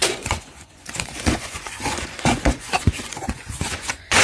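Cardboard shipping carton being opened by hand: a run of sharp clicks and scrapes, then a loud ripping tear near the end.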